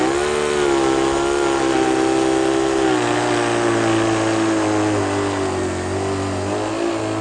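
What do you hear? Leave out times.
Prototype single-stage R/C snow blower running and throwing snow, its motor note rising and falling as it works.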